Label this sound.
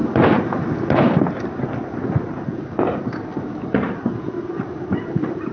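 fireworks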